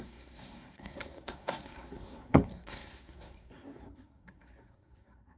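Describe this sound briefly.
Clear plastic shrink wrap being torn and peeled off a cardboard keyboard box, crinkling and crackling, with a few sharp knocks as the box is handled.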